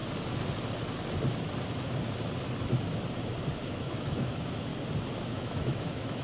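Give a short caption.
Heavy rain drumming steadily on a car's roof and windshield, heard from inside the car, with many small irregular spatters.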